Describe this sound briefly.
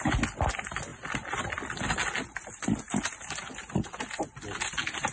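A leopard's claws scraping and knocking on tree bark as it climbs the trunk while dragging a carcass.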